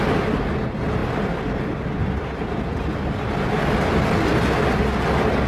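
Heavy rain pelting a car's windshield and roof, heard from inside the car as a loud, even hiss. It starts suddenly just after the beginning.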